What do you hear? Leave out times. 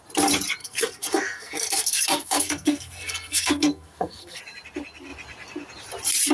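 Irregular clanks, clicks and rattles of metal and plastic parts being pulled and worked loose inside a stripped gas boiler.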